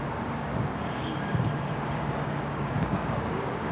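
Steady low hum and hiss of open-air stadium ambience at a football training session, with a few faint knocks from footballs being kicked.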